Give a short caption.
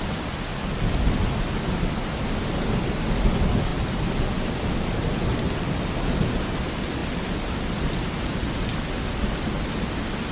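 Steady heavy rain with rolling thunder.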